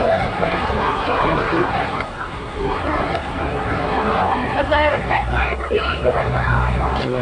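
Crowd of teenagers talking at once, many overlapping voices close by. A low, steady rumble joins in about five and a half seconds in and lasts under two seconds.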